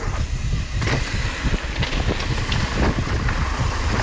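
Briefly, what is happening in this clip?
Mountain bike descending a dirt trail at speed: steady wind rumble on the rider's camera microphone over tyre noise on the dirt, with frequent short knocks and rattles from the bike over bumps.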